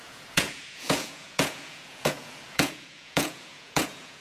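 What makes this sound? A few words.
mallet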